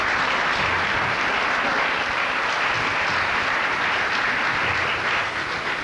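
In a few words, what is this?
applause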